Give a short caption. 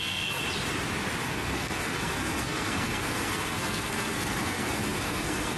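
Steady outdoor city background noise, a hum like distant traffic.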